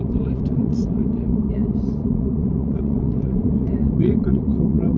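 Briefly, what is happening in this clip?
Steady engine and road rumble inside a car cabin while driving at speed.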